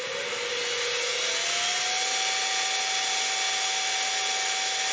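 Harbor Freight mini mill's spindle motor running, its whine rising in pitch over the first two seconds as it speeds up and then holding steady.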